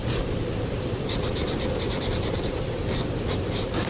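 Pen scratching across paper in short strokes as someone draws, in several bursts with pauses between. A single sharp click comes near the end.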